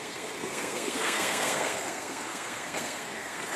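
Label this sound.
boat wake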